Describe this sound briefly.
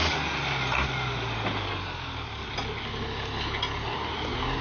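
International Harvester tractor's diesel engine working hard while clearing brush.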